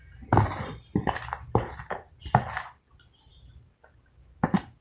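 Plastic tub of baked cornstarch being handled and scooped: a run of short scraping, crackling noises, four in the first three seconds, the first the loudest, then one more near the end.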